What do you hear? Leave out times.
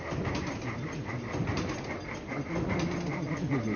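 Cam dobby weaving loom running.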